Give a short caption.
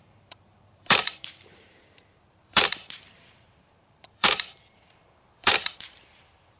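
KalibrGun Springbok PCP air rifle, shrouded, fired about a dozen times at a steady pace.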